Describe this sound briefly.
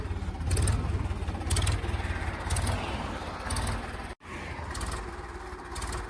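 Ford 3600 tractor's three-cylinder engine running under way with a pulsing exhaust beat and some rattle, which the owner puts down to loose fittings not yet finished.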